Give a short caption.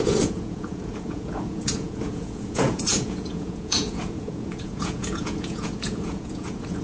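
Eating ramen.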